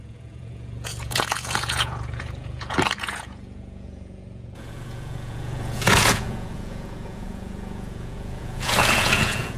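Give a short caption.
A car tyre rolling slowly over plastic toys and plastic cups, crushing them with a run of sharp cracks and longer crunching stretches, over the steady low hum of the car's engine.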